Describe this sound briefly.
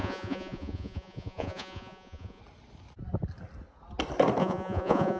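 Skateboard wheels rolling over concrete, with sharp clacks of the board striking the ground.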